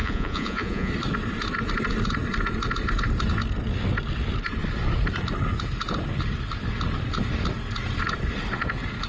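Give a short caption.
Bicycle ride: a steady low rumble of tyres and moving air, with frequent small rattling clicks from the bike over the ground.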